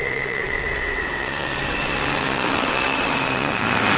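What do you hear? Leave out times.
Road traffic: cars passing.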